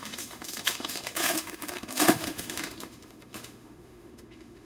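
Foil trading-card pack wrapper crinkling as it is torn open and the cards are pulled out. The crinkling is loudest about two seconds in and dies away after about three seconds, leaving a few faint clicks of cards being handled.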